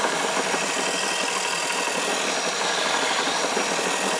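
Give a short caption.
Electric drill spinning an abrasive sharpening attachment, grinding the bevels of an axe blade with a steady, unbroken grinding. The drill runs at low speed, so no sparks fly and the steel is not overheated.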